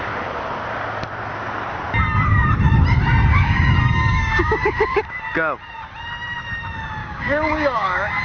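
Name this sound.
chicken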